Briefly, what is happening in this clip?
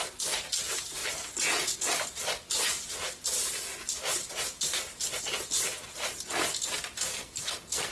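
Silicone spatula stirring buttery cookie crumbs in a stainless steel bowl: a run of quick scraping, rustling strokes against the metal as the crumb topping is mixed together.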